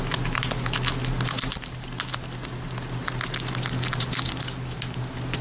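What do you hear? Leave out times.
Eurasian red squirrel gnawing a mountain pine cone: irregular sharp clicks and crackles as it bites and tears off the cone's scales, coming in scattered clusters over a steady low hum.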